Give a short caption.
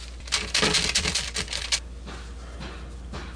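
Soft brush swishing over gold leaf as it is dabbed onto a metal part, a series of short rustling strokes.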